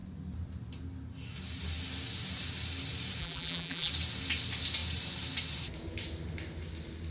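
Handheld shower head spraying water against the shower booth wall, coming on about a second in as a steady hiss. The rush eases about six seconds in, leaving scattered spattering drips.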